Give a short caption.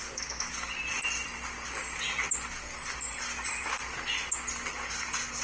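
Recorded calls of a green thorntail hummingbird.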